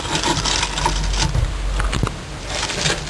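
Plant leaves rustling and light scattered clicks as a plant is handled and pushed into place among wood and moss, with one sharper click a little past halfway.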